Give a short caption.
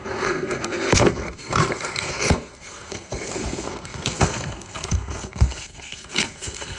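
Cardboard delivery box being unpacked: packing paper crinkling and tearing, with many sharp taps and knocks of cardboard being handled.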